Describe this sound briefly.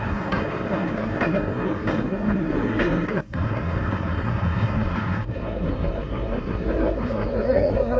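Steam locomotives of a double-headed train pass close by, a dense steady rush of running noise with scattered clicks of wheels over rail joints.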